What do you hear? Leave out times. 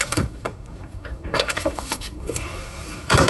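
Metal hand tools clicking and clinking on a car engine.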